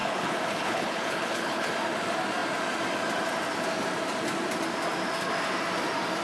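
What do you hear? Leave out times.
Citrus sizing machine's exit conveyor belts and their drives running, carrying fruit: a steady mechanical noise with a few faint steady tones in it.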